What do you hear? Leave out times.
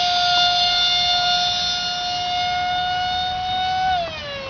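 Radio-controlled model jet's engine whining as it is throttled up.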